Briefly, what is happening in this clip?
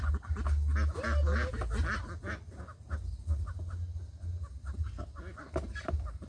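A flock of domestic ducks quacking and calling, many short overlapping calls, with a low rumble underneath.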